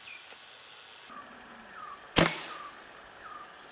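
Air rifle shot: one loud, sharp crack about two and a half seconds in, with a short decaying tail.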